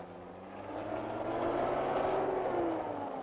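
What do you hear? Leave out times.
A car engine driving past.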